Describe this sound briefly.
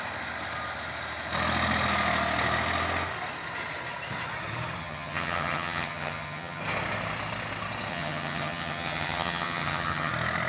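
Diesel engines of a JCB 3DX backhoe loader and a farm tractor running.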